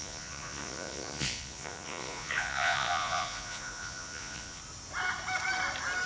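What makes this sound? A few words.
rooster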